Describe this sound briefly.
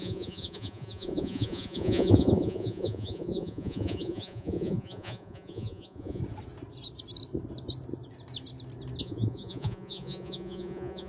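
Chicks peeping.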